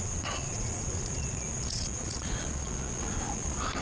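A few faint clicks and knocks of a fishing lure and gear being handled in a small boat, the loudest a knock near the end, over a steady high-pitched whine.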